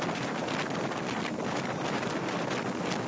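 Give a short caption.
Steady, loud wind rushing over the microphone of a camera held at the window of a moving bus, with the bus's road noise beneath.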